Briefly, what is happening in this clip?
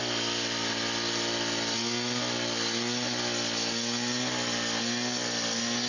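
Two-stroke gas-powered cut-off saw wet-cutting control joints into a fresh concrete slab, the engine running hard under load.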